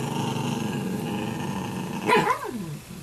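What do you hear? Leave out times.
Italian greyhound puppies growling in several bouts as they play-fight.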